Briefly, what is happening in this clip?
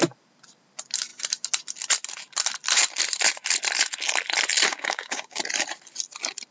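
A foil trading-card pack torn open by hand and its wrapper crinkled.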